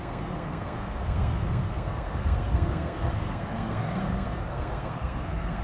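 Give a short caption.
Summer insect chorus.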